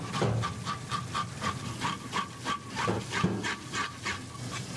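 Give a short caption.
Tap water running hard from a faucet onto a whole salmon in a stainless steel sink.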